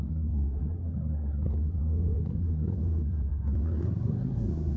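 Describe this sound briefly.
Loud, steady engine rumble from motor vehicles, with a dense low drone that holds without a break.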